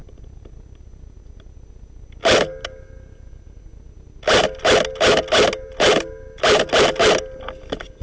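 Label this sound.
airsoft gun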